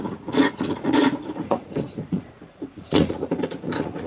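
Socket ratchet wrench clicking in repeated strokes as it loosens a battery cable nut on an inverter terminal, with a louder metal knock about three seconds in.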